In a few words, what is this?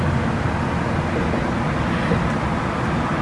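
traffic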